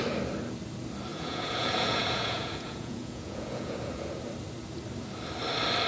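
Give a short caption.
A woman breathing slowly and deeply, faint.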